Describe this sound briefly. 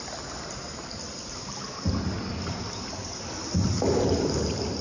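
Paddles dipping and pulling through water in repeated, uneven strokes, with water sloshing around a small paddled boat, over a steady high hiss.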